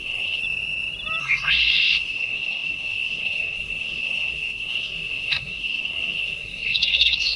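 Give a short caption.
A steady, high, pulsing insect chorus.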